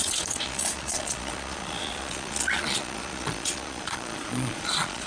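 Rustling and scattered small clicks of a bag being handled and rummaged through, over a steady low hum.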